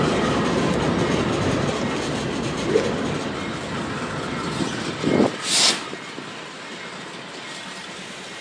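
Norfolk Southern train of loaded flatcars rolling along the rails, its wheel and rail noise slowly fading as it moves away. A little past halfway there are two short, louder noises close together, the second a sharp hiss-like burst, and after them the sound is quieter.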